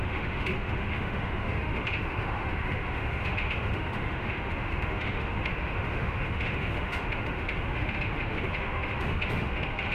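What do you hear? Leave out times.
Kintetsu 8600 series electric train running at speed: a steady rumble of wheels on rail, with scattered sharp clicks and knocks from the track.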